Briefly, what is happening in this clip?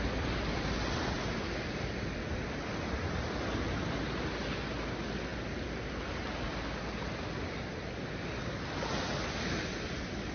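Ocean surf breaking and washing up the beach.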